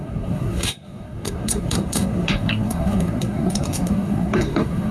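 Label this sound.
hammer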